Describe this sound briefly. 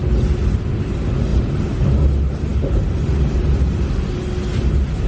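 Small mountain river flowing: a steady low rushing rumble of water, with little hiss in the highs.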